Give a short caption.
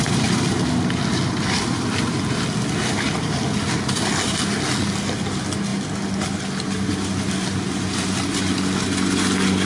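Dry fallen leaves rustling and crackling as monkeys move over them, over a low steady hum.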